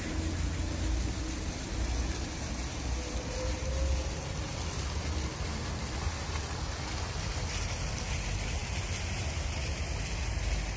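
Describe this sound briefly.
Steady hiss and splash of garden water sprays and misters over a pond, with a low rumble underneath.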